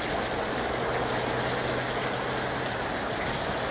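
Steady distant rumble of a Boeing 747 freighter's four jet engines as it taxis, mixed with wind buffeting the microphone.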